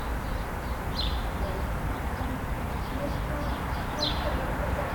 Bratislava-Old Town, Slowakei - prazska 02